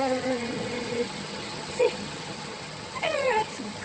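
A woman's voice making drawn-out wordless sounds: a long held note in the first second or so, a short sound at about two seconds, and falling, sliding sounds near the end.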